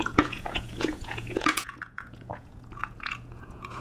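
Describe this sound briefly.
Close-miked chewing of crispy pork belly and spicy stir-fried noodles.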